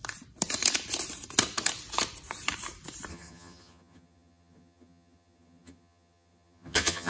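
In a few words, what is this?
plastic wrapper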